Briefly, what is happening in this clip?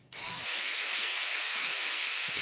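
Handheld power drill boring into a wooden strip held in a vise: a few short trigger bursts.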